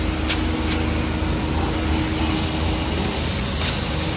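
Gas station fuel pump running while dispensing fuel: a steady low hum and rumble, with three light clicks, two in the first second and one near the end.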